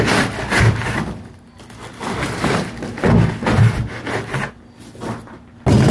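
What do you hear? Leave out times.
Utility knife slicing through a black plastic bag and the foam packing inside it, with plastic crinkling and foam scraping and tearing in irregular bouts. There are short pauses and a few sharper knocks.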